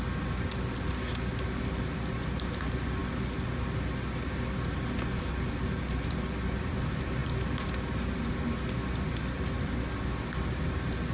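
MacBook Air keyboard being typed on: faint, irregular keystroke clicks over a steady low hum.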